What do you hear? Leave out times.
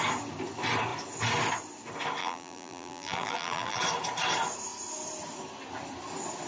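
Doosan DX225LC crawler excavator working.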